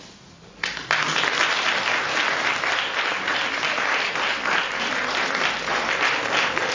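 Audience applauding, starting suddenly about half a second in and continuing steadily.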